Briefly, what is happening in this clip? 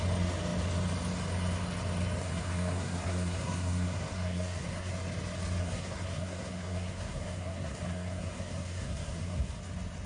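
Kubota rice combine harvester's engine running under load as it harvests, a steady low drone that fades gradually as the machine gets farther away.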